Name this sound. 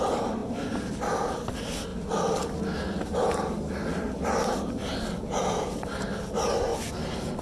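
breathing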